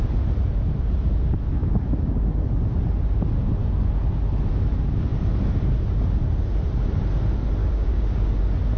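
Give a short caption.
Steady rushing of wind and road noise from a car driving along, with no engine note standing out.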